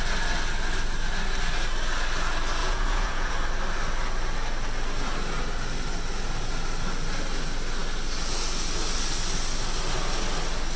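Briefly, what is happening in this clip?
Automatic car wash jets spraying water over the car, heard from inside the cabin as a steady rushing hiss.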